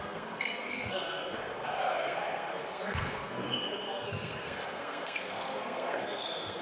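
Table tennis rally: a celluloid ball clicking off bats and the table at irregular intervals, with short trainer squeaks on the wooden hall floor. Echoing background chatter from the hall runs underneath.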